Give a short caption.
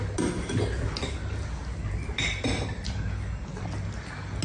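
Metal spoons clinking and scraping against bowls as rice is scooped up, in irregular sharp clinks, a dozen or so, some close together.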